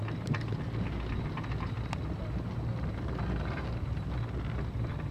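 Steady low rumble of a 1974 Marchisio two-seat chairlift running, heard from a chair as it rides up the line, with two sharp clicks about half a second and two seconds in.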